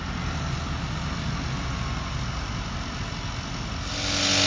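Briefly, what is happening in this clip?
A low rumble.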